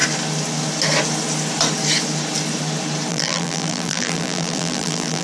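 Vegetables and ground beef sizzling in oil in a nonstick skillet as they are stir-fried, with a wooden spoon and a fork scraping and clicking against the pan about once a second.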